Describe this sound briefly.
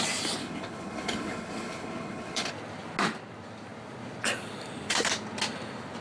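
Scattered sharp knocks and thumps as a child spins and swings a toy lightsaber.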